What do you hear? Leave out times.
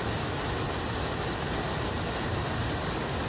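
Waterfall, water pouring down a rock cliff into a pool, heard as a loud, steady rush. Its tone changes abruptly a few times where separate recordings are cut together.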